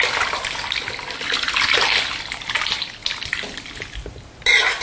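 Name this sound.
pouring liquid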